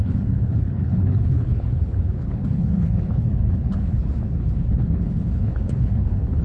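Steady low rumble of distant vehicles, with a few faint clicks.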